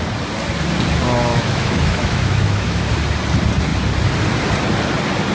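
Sea water sloshing and splashing around a small boat moving through a sea cave, with a steady low rumble underneath.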